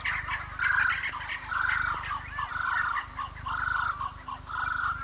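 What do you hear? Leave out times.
Bush birdsong: a busy scatter of short chirps.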